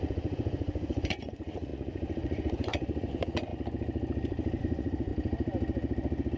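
ATV engine running steadily with an even, fast pulse. The engine sags briefly about a second in, and a few sharp clicks sound over it.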